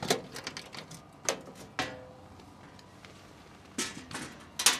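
Clicks and metal clatter as the latches of a Bandit 12XPC chipper's hinged steel engine-access panel are undone and the panel is swung open. The clacks come in scattered groups, the loudest near the end.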